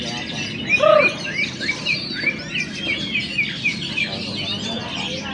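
Many caged oriental magpie-robins (kacer) singing at once: a dense chatter of overlapping chirps and whistles, with a run of quick falling notes and one loud, lower arching note about half a second in.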